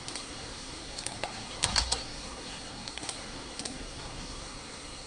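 A few scattered clicks of a computer keyboard and mouse, a small cluster about one and a half seconds in being the loudest, over faint room noise.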